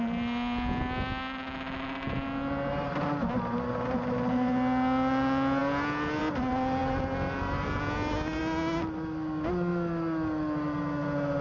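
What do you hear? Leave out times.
Suter MMX 500 two-stroke V4 race engine heard from on board, climbing in pitch under full throttle and dropping sharply at each quick upshift.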